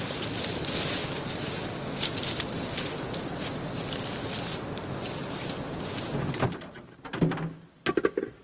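Rustling and crunching of a person scrambling down a slope through dry grass and undergrowth, a steady noisy hiss with small cracks in it. It cuts off suddenly about six and a half seconds in, and a few scattered knocks and thuds follow over near quiet.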